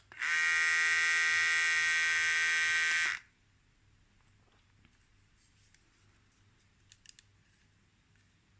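Xiaomi Enchen electric hair clipper running with a steady, high buzz for about three seconds. It gives two short blips first, then starts and stops abruptly. A few faint clicks come near the end.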